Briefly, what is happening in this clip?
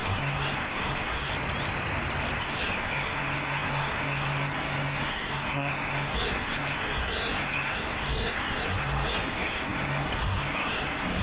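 Steady outdoor background hiss picked up by the nest camera's microphone, with faint, quick, high bird chirps scattered throughout.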